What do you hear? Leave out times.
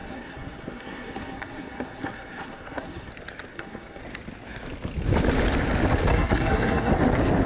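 Ibis Mojo HD3 mountain bike descending a dry dirt trail: tyres rolling and crunching over the dirt with scattered clicks and rattles from the bike.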